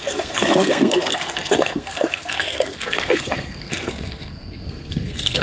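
A fish strikes a topwater lure with a sudden splash, then keeps splashing and thrashing at the surface in irregular bursts as it is reeled toward the boat. The splashing eases off about three and a half seconds in and picks up again near the end.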